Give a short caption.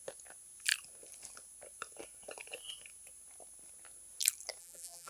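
Close-miked eating sounds of a thick brown paste mixed with ulo (calabash clay), eaten off the fingers.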